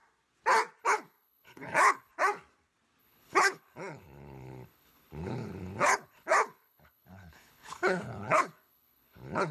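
Doberman pinscher play-barking and growling: about ten short, sharp barks, mostly in quick pairs, broken by three long, low growls, each about a second.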